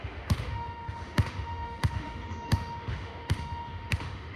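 Basketball being dribbled on a hardwood gym floor, a sharp bounce about every two-thirds of a second, about seven bounces in all.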